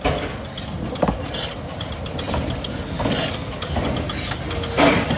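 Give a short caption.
Narrow-gauge steam tank engine No. 7 on the Vale of Rheidol line: scattered metallic clanks and knocks over a low rumble as it moves.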